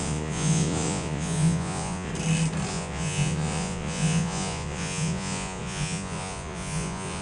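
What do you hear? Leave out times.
Stanko 7A420 vertical slotting machine running its table power feed at the maximum feed rate.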